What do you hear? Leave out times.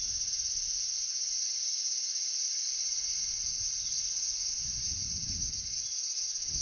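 Large brown cicadas shrilling in one steady, unbroken high-pitched chorus.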